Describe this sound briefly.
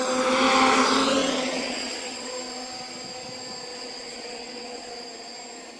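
Cheerson CX-20 quadcopter's motors and propellers buzzing in flight, with a steady high whine.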